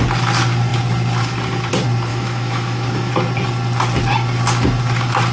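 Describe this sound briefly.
Horizontal auger juicer's motor humming steadily as carrots are pushed into it with a plunger, the auger crushing them with irregular cracks and crunches.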